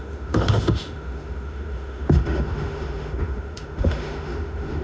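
Light clicks and knocks of eggs being handled and set onto an egg candler, with one sharper knock a little before the middle and a few softer taps later.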